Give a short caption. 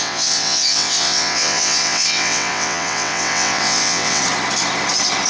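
Valtra 785 tractor's diesel engine running steadily, driving a boom-mounted rotary saw head.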